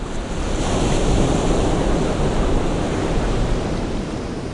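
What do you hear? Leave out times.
Sea surf washing onto a beach.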